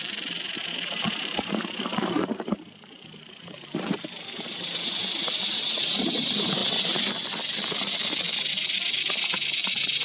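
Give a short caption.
Large Australian tree cicada singing: a loud, continuous high-pitched buzz.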